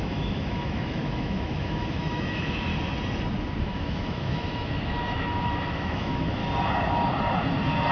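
Jet airliner's engines heard across the airfield as a steady noise, strongest in the low range, with a faint steady whine.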